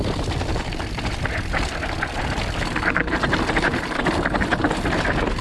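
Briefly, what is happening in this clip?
Mountain bike being ridden on a trail: continuous rolling and rattling noise, with no voices.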